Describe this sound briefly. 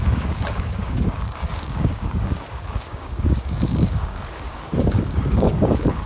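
Cattle mooing as the herd is driven across a pasture.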